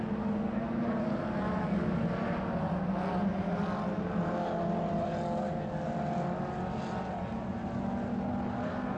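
A pack of junior sedan race cars lapping a speedway oval together, their engines running in a steady, loud drone of several overlapping engine notes.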